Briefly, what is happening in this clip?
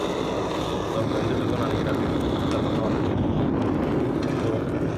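Handheld gas blow torch flame running with a steady rushing noise, playing over chicken pieces on a hot griddle.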